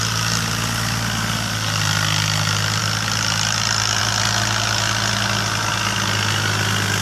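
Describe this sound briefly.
Fiat 480 tractor's three-cylinder diesel engine running under load while pulling a tine cultivator through the soil.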